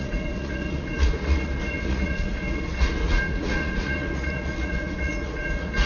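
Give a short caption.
Container wagons of a long intermodal freight train rolling past: a steady low rumble of wheels on rail, with irregular clacks as wheels cross joints and a steady high whine from the passing wagons.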